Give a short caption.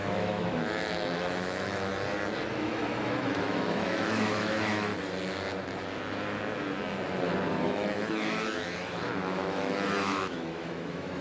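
Several racing underbone motorcycles at full throttle, passing one after another. Their engines rev hard and shift gears, so the pitch keeps rising and falling as each bike goes by.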